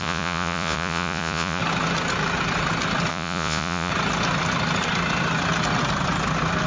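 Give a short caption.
100 hp four-wheel-drive tractor's diesel engine running steadily under load while it pulls a rotary tiller through dry field stubble, with the steady hum and churn of the working tractor.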